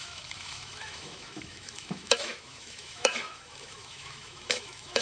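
Fried rice sizzling in a large metal wok as a spatula stirs and tosses it. The spatula scrapes sharply against the wok about five times in the second half.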